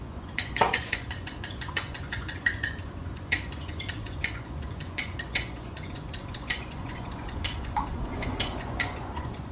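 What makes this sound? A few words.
chopsticks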